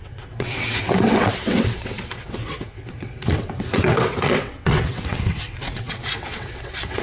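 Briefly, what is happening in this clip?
A cardboard shipping box being opened by hand: packing tape torn open and crumpled kraft-paper packing rustled and crinkled, in irregular bursts with sharp clicks of cardboard handling.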